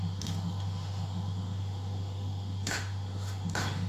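Three light clicks of a metal spoon and plastic yogurt cup being handled, over a steady low hum.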